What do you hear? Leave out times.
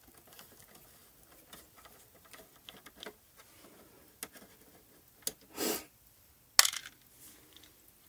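Irregular clicks, taps and light knocks of hard plastic parts and small hand tools being handled.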